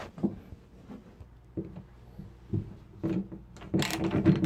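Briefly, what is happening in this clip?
Screwdriver backing out the screws of a door knob's mounting plate: a few scattered clicks and handling knocks.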